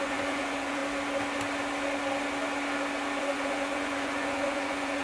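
Steady hum with one constant low tone over a fan-like hiss from a powered-up Fadal CNC machining center and its control, idling while the program is scrolled.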